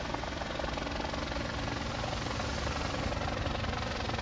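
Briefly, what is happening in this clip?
Steady engine drone of slow-moving emergency vehicles: police motorcycles, a fire engine and SUVs rolling past at walking pace.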